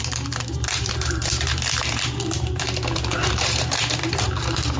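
Foil trading-card booster pack wrapper crinkling and rustling in the hands, with scattered light clicks.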